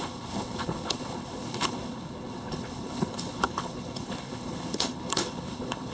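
Playing cards being handled on a tabletop: a soft slide at the start, a few light taps, and two sharp clicks a little under half a second apart about four and a half seconds in.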